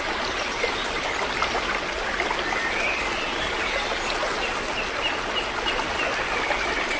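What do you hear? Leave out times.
Steady running water, like a stream.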